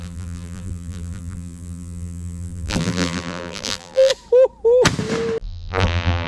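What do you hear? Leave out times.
A 12-gauge Remington 870 Express Magnum pump shotgun firing a birdshot load.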